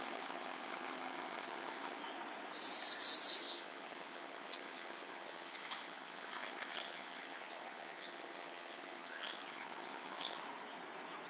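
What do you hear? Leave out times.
Steady, high-pitched trill of crickets.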